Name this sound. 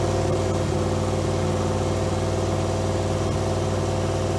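car engine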